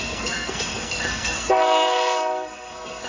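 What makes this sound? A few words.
train horn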